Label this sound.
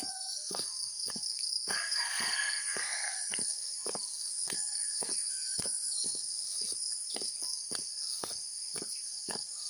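rooster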